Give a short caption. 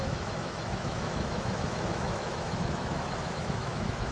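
Traffic noise from vehicles held in a jam: a steady rumble of car and lorry engines running, with faint voices.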